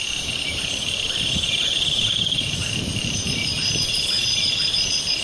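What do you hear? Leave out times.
Night ambience picked up by a trail camera and played sped up fourfold: repeating high chirps in an even rhythm throughout.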